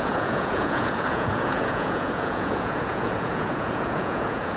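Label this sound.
sea waves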